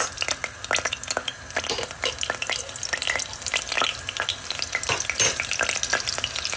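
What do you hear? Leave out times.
Cumin seeds crackling and popping in hot oil in a steel pot.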